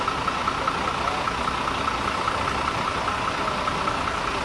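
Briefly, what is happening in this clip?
A vehicle engine idling steadily, with a steady high-pitched tone running over it.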